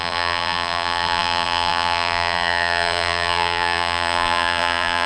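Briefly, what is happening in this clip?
Electric 600-size RC helicopter (a T-Rex 600E in a scale MD500E body) in flight.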